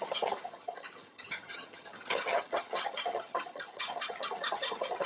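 Wire whisk beating egg-yolk sabayon in a stainless steel bowl over a double boiler: a quick, even clatter of the whisk against the bowl, several strokes a second, as the yolk foam thickens.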